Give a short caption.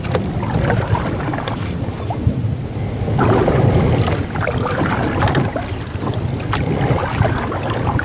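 Kayak paddling: uneven swishes and splashes of the paddle blades in the river water, with a few sharp knocks.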